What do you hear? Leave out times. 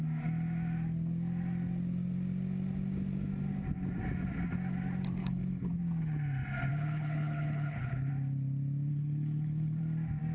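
Subaru Impreza 2.5RS's flat-four engine driven hard through an autocross course, its pitch rising and falling steadily as the driver accelerates and lifts between cones.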